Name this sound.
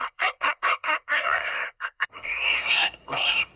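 pig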